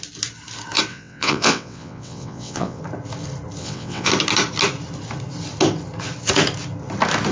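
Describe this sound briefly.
Irregular metal clicks, taps and scrapes of a hand tool working at a stuck part inside the drive assembly of a motorized cooler scooter.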